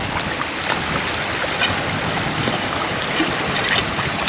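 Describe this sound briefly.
Shallow stream water rushing steadily, with a few short splashes or knocks from wading in it.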